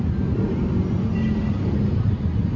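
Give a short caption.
Steady low rumble of road traffic and idling vehicle engines, with faint voices of passers-by in the background.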